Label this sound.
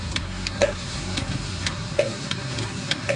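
turn signal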